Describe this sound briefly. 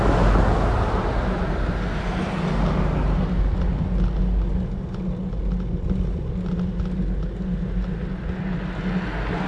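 Steady wind rumble on the microphone of a camera riding along on a road bicycle, mixed with tyre and road noise.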